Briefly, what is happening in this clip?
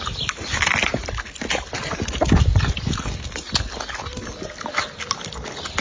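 Young pig eating watermelon, its jaws crunching rind and flesh in wet, irregular smacks and crackles.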